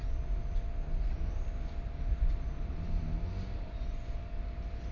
Yongguang Rd., Su'ao Township - In the small park
In the small park, Traffic Sound, Hot weather